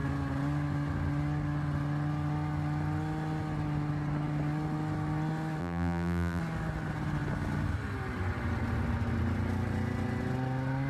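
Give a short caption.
Polaris snowmobile engine running under way, its pitch rising and falling with the throttle.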